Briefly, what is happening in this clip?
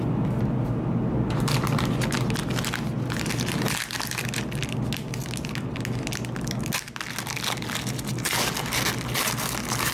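Foil wrapper of a Panini Marquee basketball card pack crinkling and crackling in the hands as it is opened, in irregular bursts.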